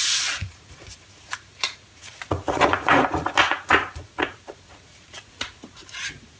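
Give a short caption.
Paper and card from a CD album package being handled.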